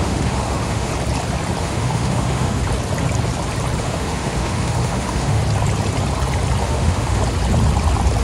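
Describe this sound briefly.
Small forest creek trickling steadily over logs and debris, a faint, even flow of water.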